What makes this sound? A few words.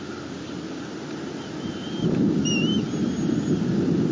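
wind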